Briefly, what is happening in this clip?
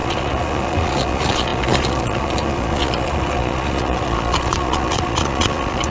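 North American beaver gnawing bark off a large tree trunk and chewing it: irregular scraping and crunching clicks of its incisors on the wood as it strips the bark to eat the soft cambium layer beneath.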